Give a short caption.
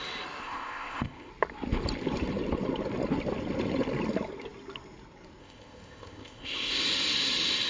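Scuba diver breathing through a regulator underwater: a hissing inhale.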